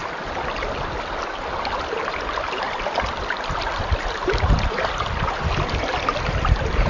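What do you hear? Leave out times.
River current rushing steadily.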